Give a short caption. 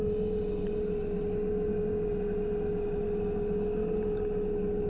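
Diver propulsion vehicle's electric motor running underwater with a steady whine.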